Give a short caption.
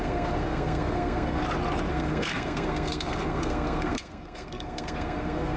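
A steady idling engine drone, with scattered sharp cracks and crunches as the wrecked car's crushed front-end parts are handled.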